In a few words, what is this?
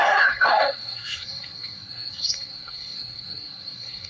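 rooster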